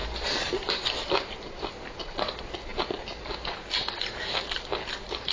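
A person chewing a mouthful of rice and kelp salad close to the microphone, with many irregular crisp crunches and mouth clicks.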